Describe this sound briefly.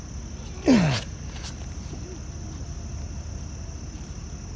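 Steady chorus of night insects, a constant high-pitched drone.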